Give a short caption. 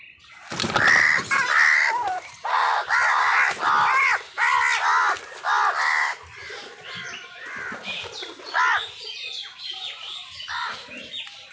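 House crows cawing.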